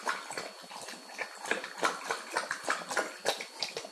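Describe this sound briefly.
A dog lapping water from a bowl.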